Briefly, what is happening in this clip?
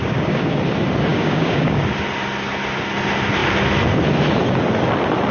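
Wind rushing over the microphone and water noise from a small motorboat under way.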